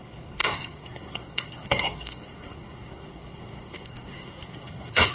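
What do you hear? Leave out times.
Cutlery clinking against a plate while eating.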